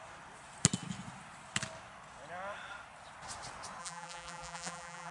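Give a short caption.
A football being struck hard during goalkeeper shooting drills on artificial turf.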